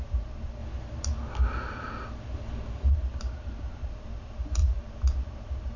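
Computer mouse clicking: about five sharp single clicks spaced a second or more apart, over a quiet room hum.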